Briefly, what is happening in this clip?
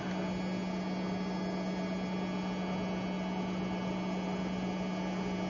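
Steady low electrical hum: one strong droning tone with fainter higher overtones, unchanging.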